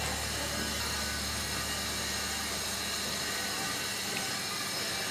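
Steady low hum with an even hiss, like room tone; the hum drops away about three-quarters of the way through.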